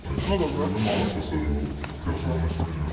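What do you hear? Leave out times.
People talking in Polish over a heavy low rumble.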